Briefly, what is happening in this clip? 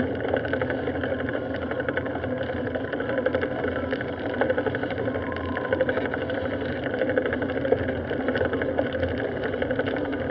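Steady wind and road rumble from riding a bicycle along a street, picked up by a bike-mounted action camera's microphone.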